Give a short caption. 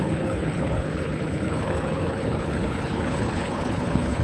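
Steady running noise of a moving vehicle: a low rumble and hiss, with a faint whine that slowly rises in pitch.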